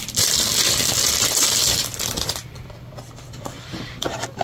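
Packaging crinkling and tearing as it is pulled open by hand for about three seconds, then a few faint rustles.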